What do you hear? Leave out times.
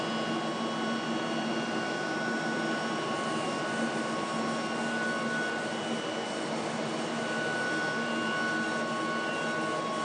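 Pipe coating and curing system running.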